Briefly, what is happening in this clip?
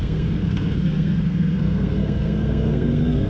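Yamaha R1M sportbike's inline-four engine under heavy wind noise at speed.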